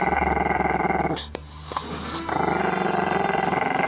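Maltese–Shih Tzu puppy growling in a long, steady growl. It breaks off for about a second a little before the middle, then picks up again.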